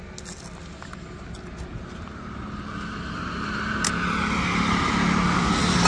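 A road vehicle passing close by, its engine and tyre noise swelling over the last few seconds. Small plastic clicks of a drone's folding arms being opened, the sharpest about four seconds in.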